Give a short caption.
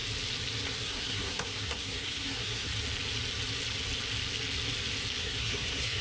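Thick cobia fillets frying in butter in a pan: a steady sizzle with a few faint clicks.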